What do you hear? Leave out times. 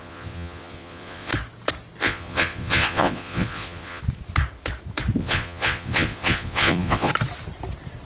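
Firewood being chopped.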